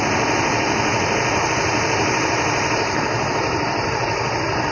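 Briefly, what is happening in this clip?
Diesel locomotive engine running steadily, an even, continuous noise with hiss.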